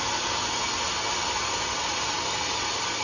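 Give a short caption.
Large band sawmill running steadily with its blade turning free between cuts, a constant machine hum and hiss.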